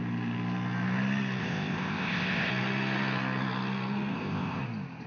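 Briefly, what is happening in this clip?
Quad (ATV) engine running at steady revs under load as it climbs a sand hill.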